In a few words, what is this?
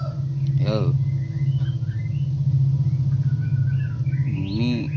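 rooster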